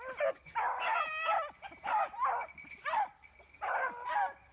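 A pack of beagles baying as they run a rabbit: a string of short, choppy yelps from several dogs, some overlapping, with one longer, drawn-out bay about a second in.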